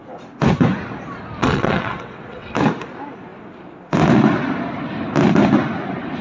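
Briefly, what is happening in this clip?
Aerial fireworks shells bursting in the sky, a series of sharp bangs with crackle.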